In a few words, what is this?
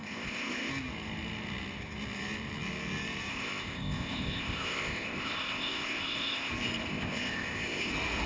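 ATV engine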